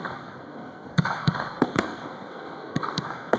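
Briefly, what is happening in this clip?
Aerial fireworks going off overhead.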